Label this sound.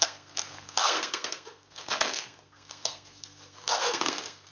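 packing tape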